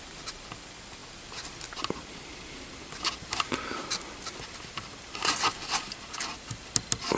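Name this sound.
ribbon cable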